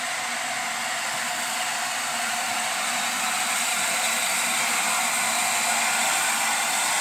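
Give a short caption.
LNER A4 Pacific steam locomotive 60007 Sir Nigel Gresley drifting slowly past, a steady hiss of steam with some mechanical rattle from its motion, growing steadily louder as it approaches.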